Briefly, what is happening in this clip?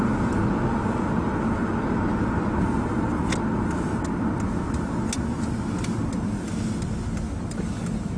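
Chrysler Sebring driving, heard from inside the cabin: steady engine and road rumble.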